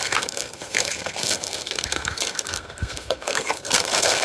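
Tissue paper in a gift box crinkling and rustling as hands rummage through it and lift out a product, with a few sharper crackles.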